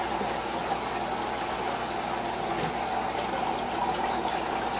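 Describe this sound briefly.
Steady trickling, gushing water circulating in a turtle tank.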